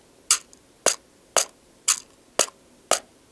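Pocket cajon, a small hand-held wooden box drum, tapped with the fingers in a samba rhythm: seven sharp wooden strokes at an even pulse of about two a second.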